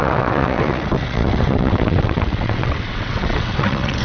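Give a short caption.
Small motorcycle engines running on a moving ride along a road.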